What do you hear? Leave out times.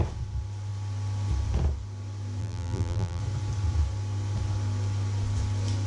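A loud, steady low electrical hum under a light even hiss, with a few short knocks and clicks from handling bread rolls and utensils on the worktop.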